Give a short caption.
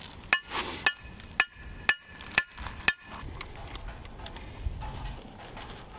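Hammer driving a metal trap stake into the ground.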